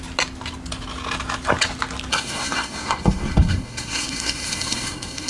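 Unboxing handling: a small cardboard box being opened and bubble wrap crinkling as a keypad is unwrapped. Two sharp clicks come about half a second and one and a half seconds in, followed by a stretch of soft crackling and a couple of low thuds.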